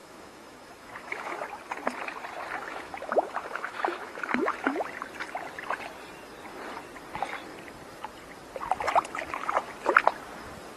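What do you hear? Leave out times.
Water splashing in irregular spells as a hooked fish, likely a trout, thrashes at the surface on a fly line.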